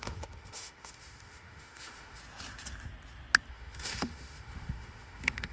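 Plastic licence-plate lamp housing handled as a new bulb is pressed into it, with one sharp click a little over halfway through as the bulb snaps into place, over a low rumble.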